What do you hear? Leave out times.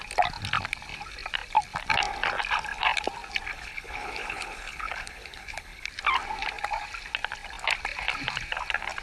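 Sea water sloshing and gurgling around a camera held in the water by a snorkeller, with a scatter of faint clicks.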